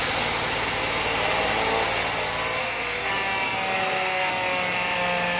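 A 10-inch Tesla turbine running at full throttle with no load on compressed air: a thin whine climbs steadily in pitch through the first half as the rotor speeds up, over a loud, steady rushing hiss of air.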